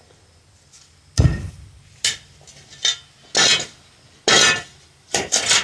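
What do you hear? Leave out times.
Metal blade of a long-handled shovel striking and scraping stony dirt.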